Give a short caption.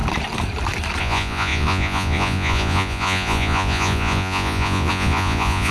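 Carriage horse's hooves clip-clopping steadily on asphalt.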